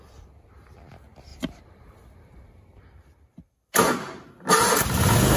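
A 22-horsepower riding lawnmower engine starting up: a short loud burst as it cranks, then about four and a half seconds in it catches and runs steadily. Before it, only faint outdoor background with a single tick about one and a half seconds in.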